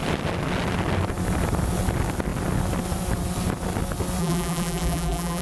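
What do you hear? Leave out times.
Quadcopter motors and propellers humming steadily, with wind buffeting the microphone.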